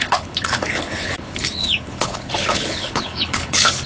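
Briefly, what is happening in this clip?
Steel spoons clinking and scraping on stainless steel plates as two people eat rice, with a chicken clucking now and then.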